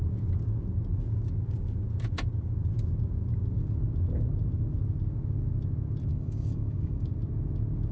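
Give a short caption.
Steady low rumble of a car driving, heard inside the cabin.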